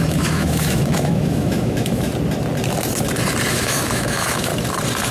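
Paper pages of a paperback graphic novel being flipped by hand, a run of soft, irregular rustles and crinkles.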